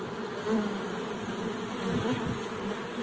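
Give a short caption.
Honeybees of an opened nucleus colony buzzing, a steady hum of many bees over the frames.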